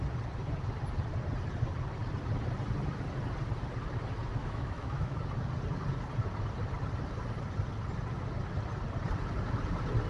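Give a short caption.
Road traffic in a stop-and-go jam of motorcycles and a bus: a steady low engine rumble with an even haze of traffic noise, heard from a scooter moving at walking pace.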